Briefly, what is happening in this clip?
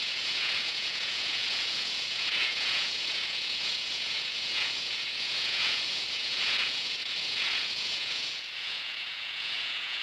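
Oxy-acetylene welding torch flame hissing steadily as it melts thick plate and filler rod into the weld puddle, with small swells in the hiss.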